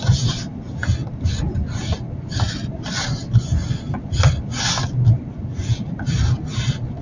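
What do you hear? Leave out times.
Wax crayon drawn across a paper plate in short zigzag strokes.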